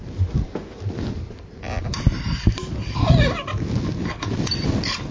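TEC progressive coil spring sliding down into a motorcycle fork tube: a few light knocks, then metal scraping and rattling against the tube, with a short falling squeal about halfway through.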